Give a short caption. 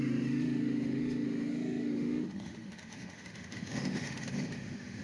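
Six-wheel-drive recovery truck's engine running hard at steady high revs under load, its tyres spinning in wet sand as it pulls a stuck vehicle on a tow strap.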